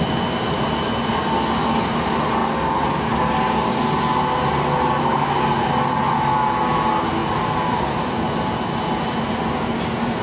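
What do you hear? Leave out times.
Steady jet aircraft engine noise: a continuous rushing sound with a low hum and a whine.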